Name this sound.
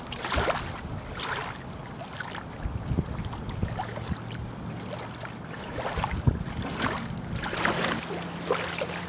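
lake waves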